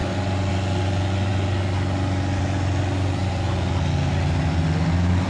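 Off-road 4x4 competition vehicle's engine running steadily, rising in pitch about four seconds in as it is revved.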